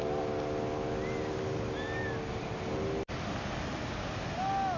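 Sea surf washing steadily on a sandy beach, with a steady droning hum over it until about three seconds in. The sound then breaks off for an instant at a cut, and a few short rising-and-falling chirps come near the end.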